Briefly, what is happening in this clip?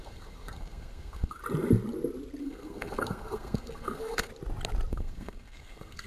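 Water gurgling and sloshing around a camera held underwater, muffled as heard below the surface.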